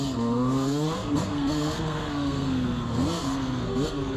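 Dirt bike engine under way, its pitch rising and falling as the throttle is opened and closed, with a couple of quick sharp blips near the end.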